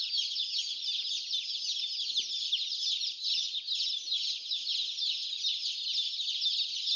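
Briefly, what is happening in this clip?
Many baby chicks peeping together in a dense, continuous high-pitched chorus.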